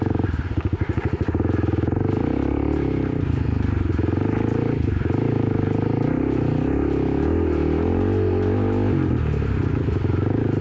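Kawasaki KLX300's single-cylinder four-stroke engine running under way on a dirt trail, its revs rising and falling throughout.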